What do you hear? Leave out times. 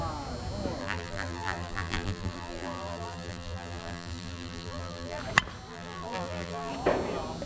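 A softball bat hitting a pitched ball.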